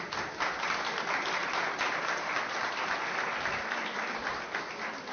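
Audience applauding, many people clapping at once; it eases off near the end.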